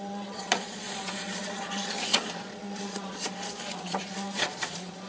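Paper pages of a handmade junk journal being handled and turned: a few short, irregular rustles and taps over a faint steady hum.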